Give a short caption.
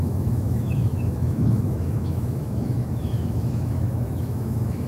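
Outdoor ambience: a steady low rumble, with several short, faint bird chirps scattered through it.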